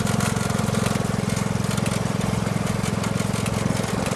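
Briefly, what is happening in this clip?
McCulloch M125-97 lawn tractor's Briggs & Stratton engine running steadily while the tractor drives along, with scattered crackles from the tyres rolling over ice and snow.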